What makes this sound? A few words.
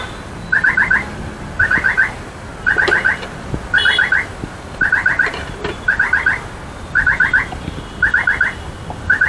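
chirping signal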